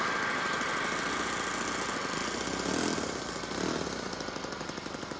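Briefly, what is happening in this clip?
Xicoy X45 model jet turbine in a Freewing F-22 running at low power while taxiing.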